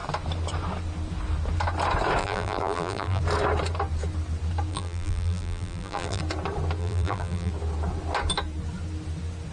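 Light clinks, clicks and rustling as metal brake parts are handled at a truck's bare front wheel hub, with one sharp click near the end, over a steady low hum.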